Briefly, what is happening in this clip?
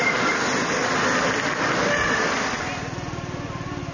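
A dirt motorcycle rides past.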